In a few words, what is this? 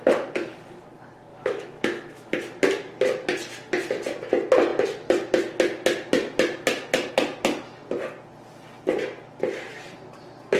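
spoon and bowl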